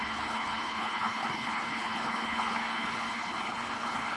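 Electric food processor motor running steadily, blending cauliflower, cheese and eggs into a pizza-base mixture, with an even hum at one pitch.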